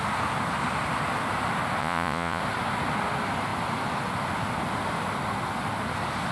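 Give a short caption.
Bucket truck's engine running steadily with a low hum while the boom is raised.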